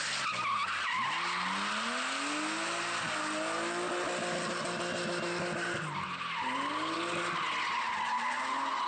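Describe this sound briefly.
BMW M3 E36 race car drifting through tight corners: its straight-six engine revs climb and drop again and again with throttle and gear changes while the rear tyres squeal and slide.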